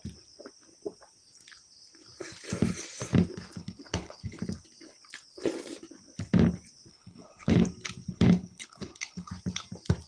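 Close-up chewing and biting: wet, smacking mouth sounds of food eaten by hand, a string of short smacks with a few louder ones about six and seven to eight seconds in.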